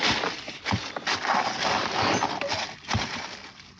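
A plastic carrier bag rustling in short bursts as a hand rummages through it, with two sharp clicks, about a second in and about three seconds in, from the metal coins and toy cars inside knocking together.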